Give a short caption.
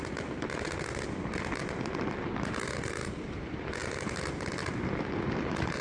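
Aerial fireworks display.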